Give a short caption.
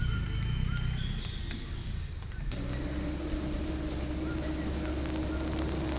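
A 4x4 truck's engine running as it drives through a muddy puddle.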